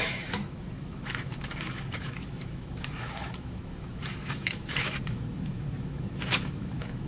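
Disposable plastic glove crinkling as it is pulled onto a hand. Scattered light clicks and rustles of baking paper and tins being handled follow, with one sharper click about six and a half seconds in, over a low steady hum.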